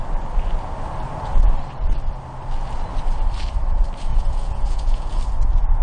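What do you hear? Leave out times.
Low rumble of wind on the microphone.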